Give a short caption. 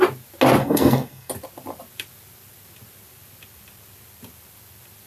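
Scattered clicks and light knocks of hands handling plastic model parts and the screw cap of a glue bottle.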